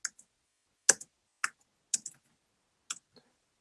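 Computer keyboard keys tapped in scattered, irregular keystrokes while a line of code is typed; faint single clicks with silence between them.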